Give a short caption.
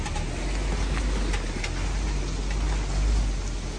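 Suzuki Jimny off-road vehicle driving up a rough track, its engine a steady low rumble, with scattered sharp clicks and crackles of stones under the tyres.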